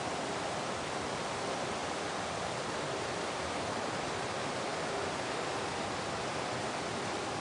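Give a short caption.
Shallow mountain stream rushing over rocks and small cascades, a steady wash of water sound.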